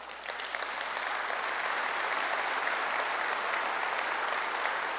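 Large audience applauding, the clapping swelling over the first second and then holding steady.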